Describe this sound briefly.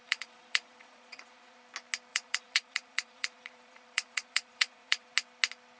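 Kitchen knife slicing cucumber on a wooden cutting board.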